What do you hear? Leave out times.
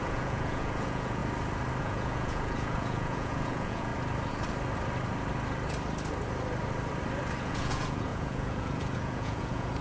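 Road-works machinery running steadily in a city street: a continuous low engine drone with several steady tones above it, and a few faint clicks at intervals.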